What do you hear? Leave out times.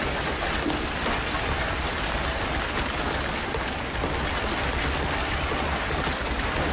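Steady rain falling, with many individual drops ticking close by.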